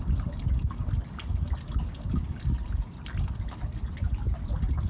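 Water running into and spilling over a stone shrine purification basin (temizuya), trickling with uneven splashes and drips.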